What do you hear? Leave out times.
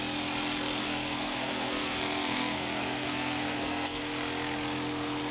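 Handheld electric Vibracussor percussion therapy device running steadily with an even motor hum as it is held against a large dog's lumbar spine.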